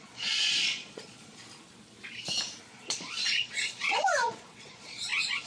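African grey parrot making a short hiss, then a string of chirps and whistles, including quick falling whistled glides about three and a half seconds in.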